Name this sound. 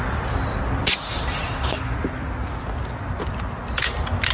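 air rifle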